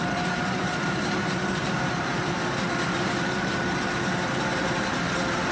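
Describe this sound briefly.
Diesel engine of heavy farm machinery running steadily.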